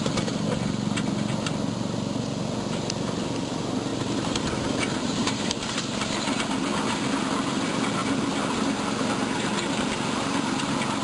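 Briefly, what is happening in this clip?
Ride-on miniature train running along the track: a steady mechanical drone from the locomotive, with its cars' wheels rolling over the rails.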